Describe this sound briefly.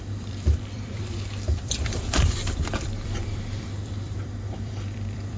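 Handling noise of plastic packaging being moved by a gloved hand: a few crackles and knocks.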